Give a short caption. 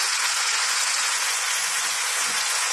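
Ground beef and potato chunks frying in a pot: a steady sizzle with scattered knocks of a wooden spoon stirring.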